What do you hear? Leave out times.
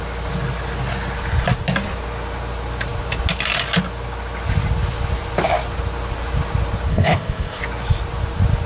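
Scattered light taps and clicks of a plastic comb being dragged through wet acrylic paint across a canvas.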